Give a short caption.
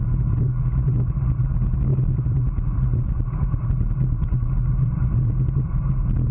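Steady wind rush and road rumble picked up by a GoPro on a road bike riding at about 20 mph, a constant low drone with no breaks.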